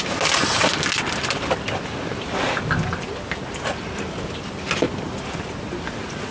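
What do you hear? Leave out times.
Flatbread being torn and food handled by hand.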